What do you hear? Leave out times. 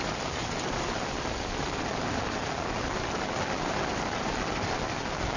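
Heavy rain falling steadily on a concrete rooftop, a dense, even hiss of drops.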